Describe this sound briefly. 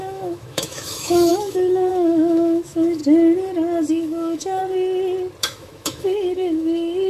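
A woman humming a slow, wavering tune over chicken pieces frying in oil in a steel pot.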